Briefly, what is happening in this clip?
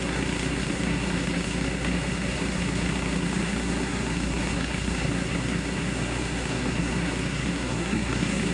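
Small gasoline engine on a portable band sawmill running steadily at an unchanging speed.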